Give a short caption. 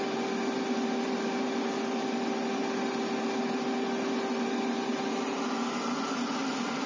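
Plastic pelletizing line running: a loud, steady machine hum made of several held tones, with no break or change in speed.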